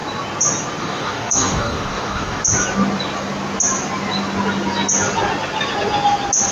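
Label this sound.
bird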